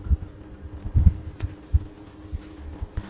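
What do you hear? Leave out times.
Irregular low thumps and rumbling.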